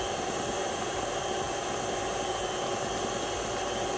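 KitchenAid tilt-head stand mixer running steadily at high speed, a constant motor whine as its flat beater whips royal icing toward stiff peaks.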